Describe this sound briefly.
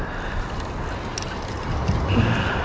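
Wind buffeting the microphone over the wash of shallow surf water, a steady rushing noise.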